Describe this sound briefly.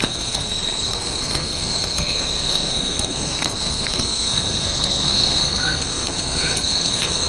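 Steady high-pitched chorus of night insects, with a few faint short chirps and clicks over it.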